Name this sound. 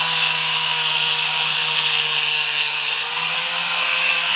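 angle grinder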